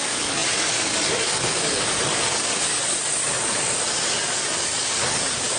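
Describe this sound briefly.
A loud, steady hiss that starts abruptly and holds level, with no rhythm or pitch in it.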